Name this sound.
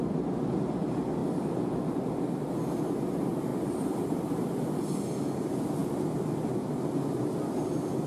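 train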